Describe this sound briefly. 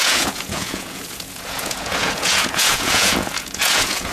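New white sponge soaked with liquid-soap foam being squeezed and worked by gloved hands in a basin of suds: irregular wet squelches with some hiss and crackle from the foam.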